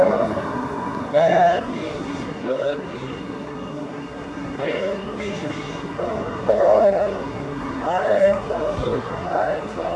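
A man's voice in short, drawn-out sung phrases, several notes held and gliding, over the steady noise of road traffic.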